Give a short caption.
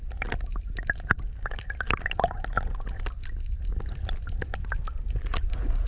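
Water sloshing and gurgling, with many small splashes and clicks over a steady low rumble.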